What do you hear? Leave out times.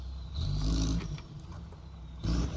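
Dump truck's diesel engine running while its hydraulic hoist tips the loaded bed to dump dirt.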